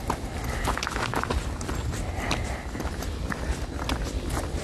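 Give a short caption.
Footsteps crunching on a gravel trail at a walking pace, heard close from a handheld camera.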